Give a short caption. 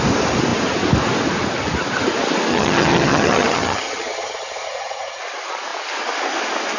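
Sea waves washing onto a sandy beach.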